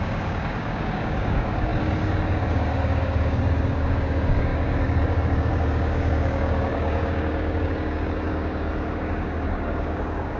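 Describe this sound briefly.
CAT 289C compact track loader's diesel engine running steadily.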